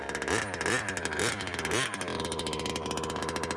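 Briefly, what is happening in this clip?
Two-stroke gas engine of a Losi DBXL 2.0 1/5-scale RC buggy idling steadily.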